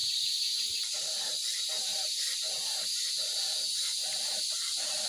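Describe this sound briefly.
Hand-filing of a chainsaw chain.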